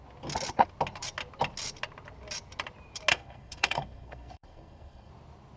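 Hand socket ratchet clicking in short irregular runs as it turns a bolt on the diesel engine's fuel system; the clicking stops about four seconds in.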